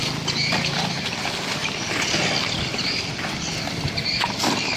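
Dry joss paper and paper offerings rustling and crinkling as they are handled and stacked, with one sharp crack about four and a half seconds in.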